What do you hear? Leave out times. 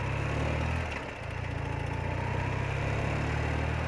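BMW R80RT's air-cooled flat-twin engine running under way, heard from the rider's position.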